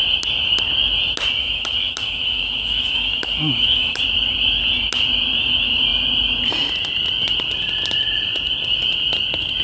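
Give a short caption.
Dense chorus of spring peepers calling, a steady high-pitched trilling without a break, with scattered sharp pops and clicks from a crackling campfire.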